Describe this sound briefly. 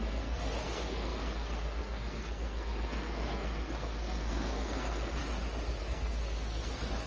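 Small river waves lapping against a rocky bank, with wind blowing across the microphone and a steady low rumble underneath.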